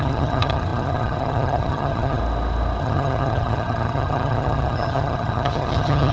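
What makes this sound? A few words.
paper booklet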